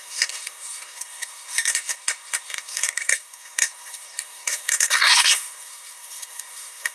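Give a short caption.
Raw bacon strips being handled and pressed over an upturned bowl on a plate: intermittent short bursts of handling noise with light clicks, separated by quieter gaps.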